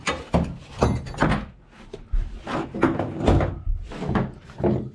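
Metal hooks and a ratchet of tie-down straps clanking and knocking against the plywood floor and walls of an enclosed car trailer as the straps are unhooked from a car. A quick run of sharp knocks and rattles.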